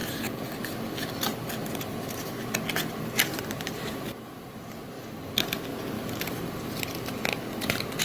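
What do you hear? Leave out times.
Thin printed cardboard being handled, folded and slotted together by hand: crinkling and rustling paper with many small clicks and taps.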